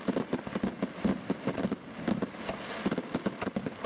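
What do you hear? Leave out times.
Professional aerial firework display, shells bursting in rapid succession.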